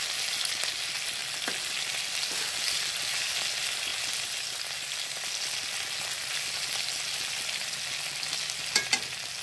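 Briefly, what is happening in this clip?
Food frying in oil in a pan with a steady sizzle, broken by a few sharp clicks of a spatula against the pan as the pieces are turned over.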